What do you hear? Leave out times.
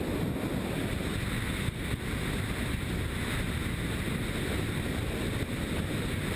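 Loud, steady rush of wind buffeting a helmet-mounted action camera's microphone while riding a Yamaha Ténéré motorcycle at a steady speed, with the motorcycle's engine and tyre noise underneath.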